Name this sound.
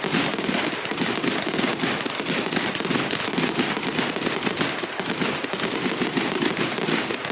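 firework cake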